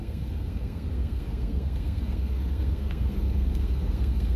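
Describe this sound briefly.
Low, steady rumble of a car's engine and tyres heard from inside the cabin, driving on a wet road in rain.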